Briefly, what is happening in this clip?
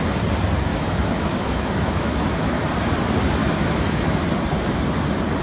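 Sea surf breaking on a sandy beach: a steady rush of waves that swells and eases slowly.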